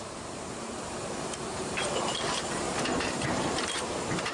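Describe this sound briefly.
Automated cold forging line, running.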